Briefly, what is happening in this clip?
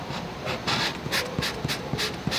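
Pen tip scratching across paper in many quick, short drawing strokes.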